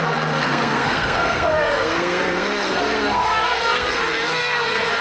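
Engines of several kart cross buggies racing on a dirt track, their pitches rising and falling together as they accelerate and lift off through the corners.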